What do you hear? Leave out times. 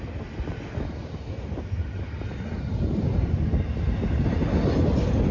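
BNSF double-stack intermodal freight train rolling past.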